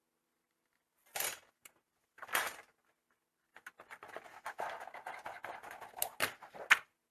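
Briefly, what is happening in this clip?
Sheet metal being handled and slid on a workbench: two short scraping sweeps.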